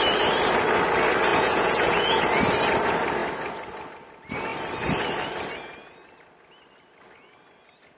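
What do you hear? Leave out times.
Downy kite nestlings begging with thin rising cheeps over the scrabbling and rustling of the twig nest as they are fed.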